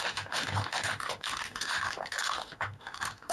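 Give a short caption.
Chocolate bar wrappers, plastic and foil, being crinkled and torn open by hand: dense crackling in bursts with short pauses between them.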